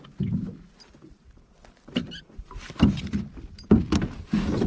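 Water splashing and knocking against the side of an aluminum boat as a large hooked sturgeon thrashes at the surface beside it, in irregular bursts with the biggest splashes about three and four seconds in.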